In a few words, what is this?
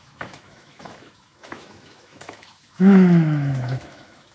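footsteps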